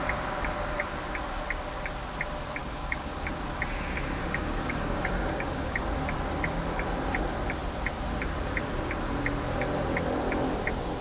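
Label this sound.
turn signal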